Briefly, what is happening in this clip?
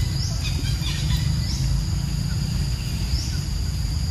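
Outdoor ambience.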